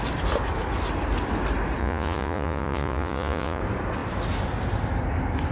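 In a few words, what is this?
phone handling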